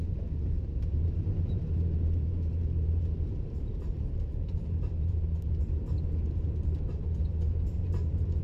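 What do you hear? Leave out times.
Steady low rumble of a Toyota Tundra TRD Pro pickup driving slowly over a rough dirt and gravel wash: engine and tyre noise with no revving or sudden knocks.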